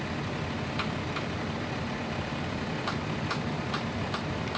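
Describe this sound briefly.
A vehicle engine idling steadily with a low hum.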